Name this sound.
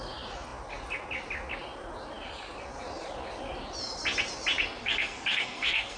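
bird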